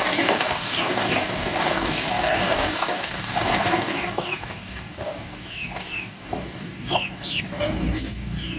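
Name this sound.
running water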